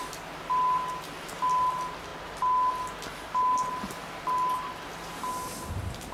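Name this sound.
level crossing signal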